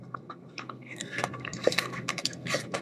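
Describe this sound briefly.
Cardboard fast-food burger box being pried open and handled: a quiet start.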